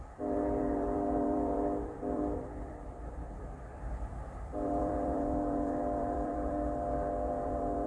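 Locomotive air horn sounding a chord: a long blast, a short blast, then a long held blast that stops near the end, over a steady low rumble.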